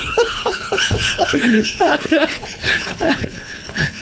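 A man laughing in short, repeated bursts.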